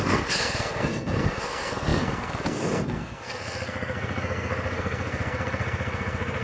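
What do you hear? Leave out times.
Honda CRF300 Rally's single-cylinder engine running at low speed on a rough dirt trail, its revs rising and falling, with knocks and rattles from the bumps.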